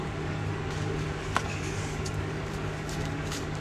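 A steady low mechanical hum, with faint crinkles of bubble wrap being handled and one sharp click a little under one and a half seconds in.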